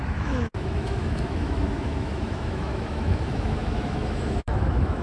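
Steady city traffic noise, heavy in the low end, broken by two brief drops to silence, about a second in and near the end.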